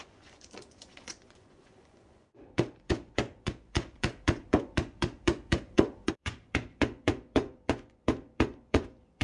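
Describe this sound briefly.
Wooden pestle pounding mixed nuts inside a plastic bag on a countertop, crushing them.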